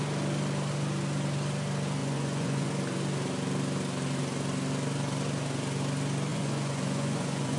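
Engine of a motorised river boat running steadily under way: a low, even hum.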